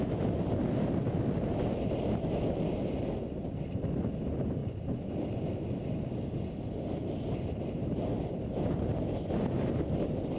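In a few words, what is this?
wind noise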